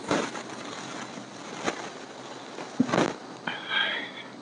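A few light knocks and clicks from handling whiteboard markers and the eraser, the loudest a quick double knock about three seconds in, followed by a brief soft rustle.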